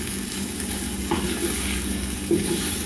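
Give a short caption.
Spoonfuls of egg-and-nopal batter sizzling as they go into hot oil in a frying pan.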